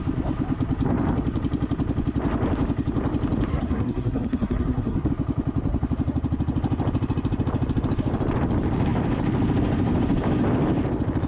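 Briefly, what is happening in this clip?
Small petrol engine running steadily at an even speed while under way, with short knocks and rattles here and there.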